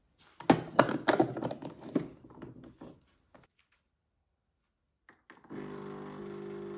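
A quick run of knocks and metal clinks as ground coffee is tamped into a portafilter. A little past halfway, a SilverCrest espresso machine's pump switches on with a steady buzzing hum as it starts to brew.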